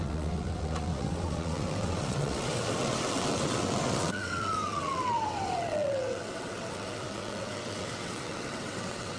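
Motor grader's diesel engine running loud as the snow-clearing machine passes close by. About four seconds in the sound drops abruptly to a quieter, steady engine hum, over which one siren-like whine falls in pitch over about two seconds.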